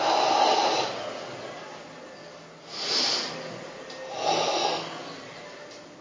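Karateka's heavy, forceful breathing while performing the Goju Ryu kata Tensho, the tensed ibuki-style breathing of the form: three loud hissing breaths, one at the start, one about three seconds in and one about four and a half seconds in.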